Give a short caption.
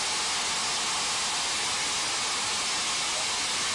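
Steam locomotive letting off steam: a loud, steady hiss of escaping steam that does not let up.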